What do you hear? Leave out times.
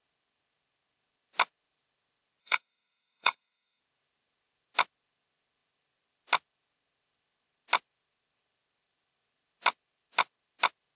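Computer mouse clicking.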